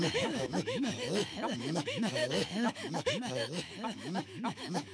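Two Inuit women throat singing (katajjaq) face to face: a fast, even rhythm of short pitched grunting sounds, about three or four a second, each rising and falling in pitch.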